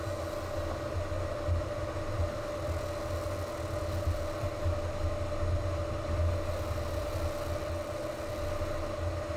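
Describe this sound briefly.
30-watt fiber laser engraver running while it marks an anodised aluminium AR-15 lower: a steady machine hum with a clear mid-pitched tone over a hiss.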